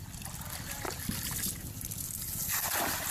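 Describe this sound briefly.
Water splashing and dripping as a cast net is hauled out of shallow water and lifted clear, water streaming from the mesh. Several irregular splashes.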